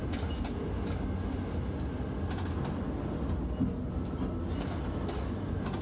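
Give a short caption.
Ship-to-shore container crane heard from the operator's cab as the trolley runs out over the ship and the hoist lowers the spreader down into the hatch.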